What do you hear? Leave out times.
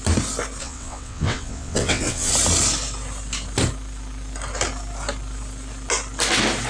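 Scattered clicks and knocks of laptop parts and tools being handled on a desk.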